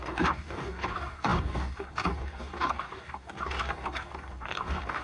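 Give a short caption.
Water splashing and rushing against a sailboat's hull as it sails, with wind rumbling on the microphone.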